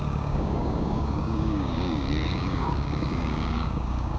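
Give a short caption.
Kawasaki KX250F four-stroke single-cylinder motocross engine being ridden around a dirt track, its pitch rising and falling as the throttle is opened and closed.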